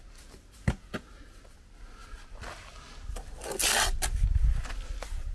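Steel trowel scraping wet mortar along the top of a concrete block course, with a single sharp knock about half a second in and a louder half-second scrape just after three and a half seconds in.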